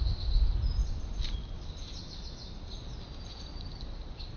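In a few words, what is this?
bird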